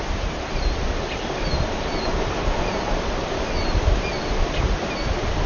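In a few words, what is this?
birds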